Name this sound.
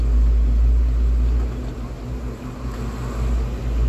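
freezer compressor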